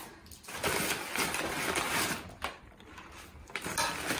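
Brown kraft packing paper rustling and crinkling as a cardboard delivery box is unpacked by hand, with a sharp knock about four seconds in.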